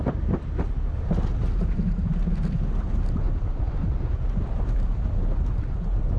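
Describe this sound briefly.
Toyota FJ Cruiser driving through deep sand: a steady, loud low rumble of engine and tyres, with wind buffeting the microphone and scattered clicks and knocks throughout.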